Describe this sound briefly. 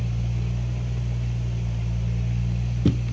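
A steady low mechanical hum.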